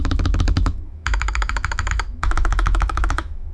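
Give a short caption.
Continuous fast typing on a stock, pre-built full-size mechanical keyboard with factory tactile switches: a dense clatter of keystrokes.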